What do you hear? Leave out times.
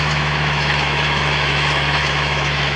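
Tractor engine running steadily under working load as the tractor pulls a rear-mounted tillage implement through the soil, forming ridged beds. The hum holds one even pitch with no change in speed.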